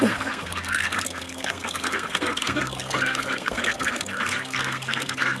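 Domestic ducks quacking repeatedly in short calls.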